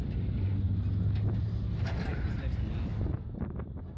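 Wind rushing over the microphone in the open bed of a moving pickup truck, over the truck's low engine and road noise; a steady low hum holds through the middle and eases near the end.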